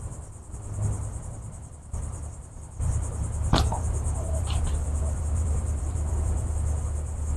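A slingshot shot: one sharp snap as the 2 mm solid round latex bands are released about three and a half seconds in, followed by faint soft taps as the ball strikes the catch box's fabric backstop. A steady high insect buzz runs underneath.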